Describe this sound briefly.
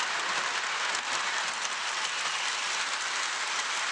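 Model train headed by two model steam locomotives running on the layout track, a steady rumble of wheels and mechanism that grows louder as the train approaches.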